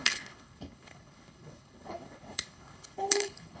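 Hobby sprue clippers snipping grey plastic miniature parts off their sprue: a few sharp, separate snips, one shortly after the start and two more near the end.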